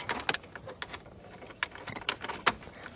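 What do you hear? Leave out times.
Keys jangling and a series of clicks and knocks as the ignition key is handled and turned.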